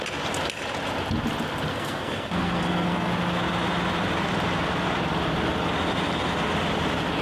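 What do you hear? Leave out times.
Pierce fire engine's diesel engine running with a steady low hum, heard from the rear hose bed.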